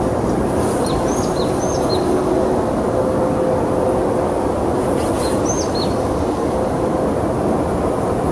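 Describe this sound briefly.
Steady rushing outdoor background noise with a small bird chirping.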